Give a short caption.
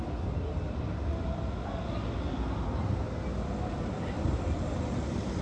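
Busy city street: a steady low rumble of passing car traffic, with people's voices talking close by.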